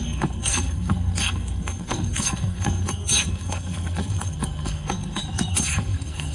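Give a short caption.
Small metal spoon clinking and scraping against a miniature metal wok in many irregular taps while stirring and breaking up frying eggs.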